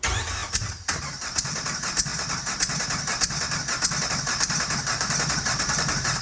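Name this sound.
engine starter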